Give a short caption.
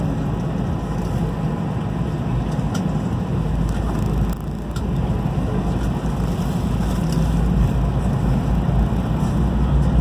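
Airport ramp bus driving across the apron, heard from inside the cabin.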